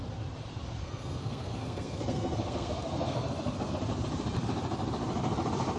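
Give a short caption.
Three-cylinder steam locomotive Duke of Gloucester working a train, a steady rush of running and exhaust noise that grows louder as it draws nearer.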